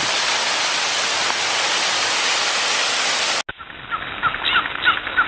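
Waterfall rushing steadily, then cut off suddenly about three and a half seconds in and replaced by a thinner-sounding track with a run of short, quick chirps.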